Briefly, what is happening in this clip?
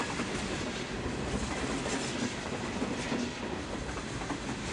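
Loaded refrigerated boxcars of a CSX Tropicana juice train rolling steadily past at trackside: a continuous rumble with the clickety-clack of wheels over rail joints.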